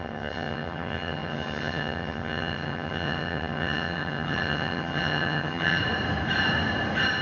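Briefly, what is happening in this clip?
Locomotive-hauled commuter train with bilevel coaches pulling in along the station platform, its wheels squealing steadily over a running rumble, with regular clicks of the wheels over rail joints.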